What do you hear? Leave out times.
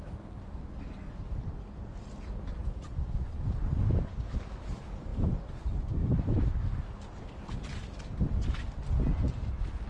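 Wind buffeting the microphone: a low rumble that swells and drops in uneven gusts.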